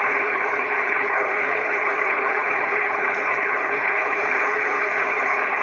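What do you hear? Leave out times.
Steady band noise from a Kenwood TS-680S transceiver receiving 6-metre upper sideband at 50.148 MHz: an even hiss with the treble cut off, and no station answering the CQ call.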